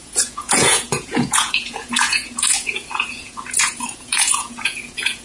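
Close-miked chewing of a mouthful of seafood boil dipped in sauce: faint, scattered wet mouth clicks and smacks, the strongest a little over half a second in.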